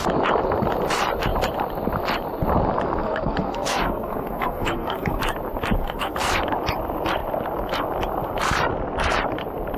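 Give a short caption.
Heavy rain falling steadily.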